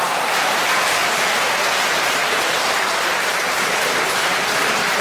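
A crowd of spectators applauding steadily for a point just won in a table tennis rally.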